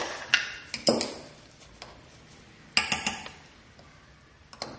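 Light clinks and taps of measuring spoons against glass measuring cups and jars as dry baking ingredients are measured out: a few clinks in the first second, a quick cluster about three seconds in, and another near the end.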